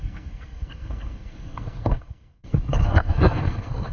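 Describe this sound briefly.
Heavy rumbling and buffeting on the camera's microphone.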